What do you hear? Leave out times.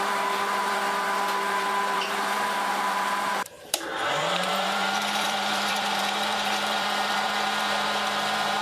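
Touchline electric hot-air snack maker's fan motor running with a steady hum and rush of air.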